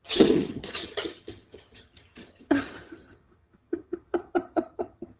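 Dog's claws clattering and scrabbling on a wooden floor as it scrambles off, a quick run of taps, then a second, sparser run of sharp taps near the end.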